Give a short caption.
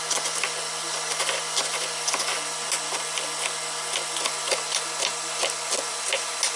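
Kitchen knife chopping a jalapeño on a wooden cutting board.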